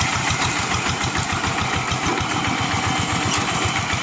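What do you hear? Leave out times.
The single-cylinder diesel engine of a two-wheel walk-behind hand tractor running steadily, its firing beating evenly and rapidly, as the tractor moves through a flooded rice paddy on iron cage wheels.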